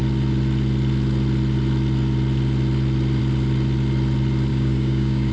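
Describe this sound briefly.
Kubota D722 three-cylinder diesel of a 1.2-ton mini excavator running steadily at raised throttle. Its hydraulics are pulling with boom, bucket curl and arm against a fixed ground anchor at close to full lifting force.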